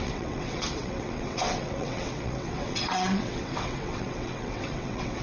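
Romaine lettuce leaves being handled, stacked and rolled on a wooden cutting board, with three short knocks and rustles about a second and a half apart.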